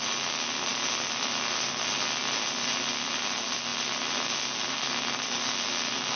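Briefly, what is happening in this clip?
MIG welding arc running steadily while a fillet weld is laid on a lap joint of 1/4-inch hot-rolled steel flat bar, the gun dragged forward and back along the joint.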